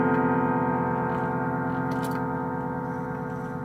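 Chimes of a 1981 Howard Miller grandfather clock ringing on and slowly fading in a gap between hammer strikes of the chime tune, with the clock's ticking running underneath.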